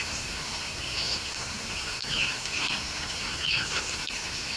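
Quail fighting: faint, scattered short chirps and squeaky calls, with two sharp ticks about two and four seconds in.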